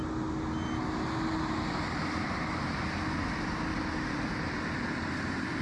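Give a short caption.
Kubota SVL95-2s compact track loader's diesel engine running steadily under load with a constant whine, as it works a tree shear.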